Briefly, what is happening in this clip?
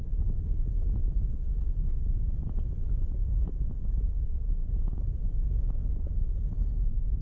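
Steady low rumble of a car heard from inside its cabin.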